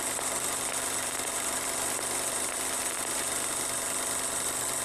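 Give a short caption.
Old film-projector running noise.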